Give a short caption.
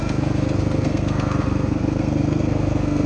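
Dirt bike engines idling, with the Honda's engine closest.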